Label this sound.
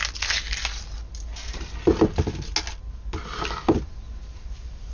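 paper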